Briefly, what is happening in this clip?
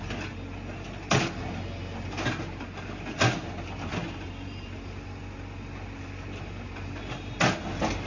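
Tata Hitachi mini excavator's diesel engine running steadily at close range.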